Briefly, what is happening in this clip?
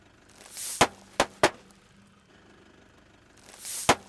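A car tyre rolling slowly over small objects on asphalt.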